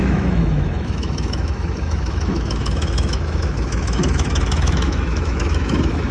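Heavy diesel machinery idling: the engines of a backhoe loader and a tractor run with a steady low drone, one engine's revs dropping away about half a second in. A fast, fine high ticking sits over the drone from about a second in.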